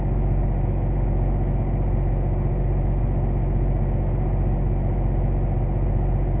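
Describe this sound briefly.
Semi-truck diesel engine idling, a steady low rumble.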